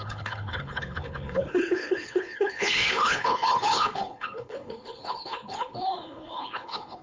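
Baby laughing hard in repeated bursts of giggles, loudest about two and a half to three and a half seconds in.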